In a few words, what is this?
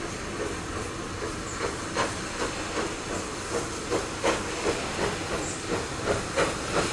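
steam train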